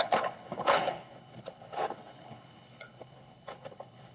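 Hands handling a small engine's plastic fan cover and working its rubber fuel line out of a retaining clip: a few short plastic clicks and rustles, the loudest about half a second in, then fainter ticks.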